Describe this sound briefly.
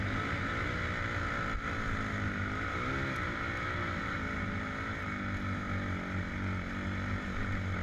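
Suzuki LT-Z400 quad's single-cylinder four-stroke engine running under load while it is ridden over snow, its pitch rising and dipping with the throttle.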